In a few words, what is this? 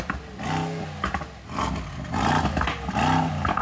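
car exhaust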